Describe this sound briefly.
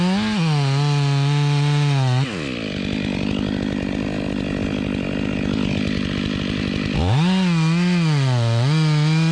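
Gas chainsaw cutting into the maple's trunk at full throttle, its pitch dipping and recovering as the chain bites into the wood.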